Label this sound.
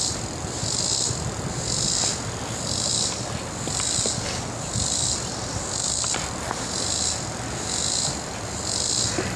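insects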